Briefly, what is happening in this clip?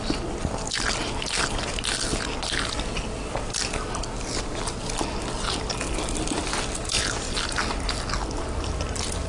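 Close chewing and crunching of fried flounder as it is picked apart by hand and eaten, with scattered sharp crackles and clicks, a few louder ones standing out.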